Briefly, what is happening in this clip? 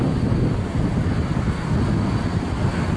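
Steady low rumble of city traffic, even in loudness throughout.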